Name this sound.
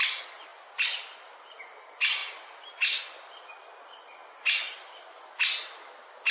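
woodpecker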